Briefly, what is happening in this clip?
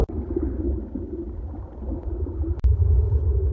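Muffled underwater surf recorded by a phone's microphone as the phone is tossed around by the waves: a steady low rumble of moving water.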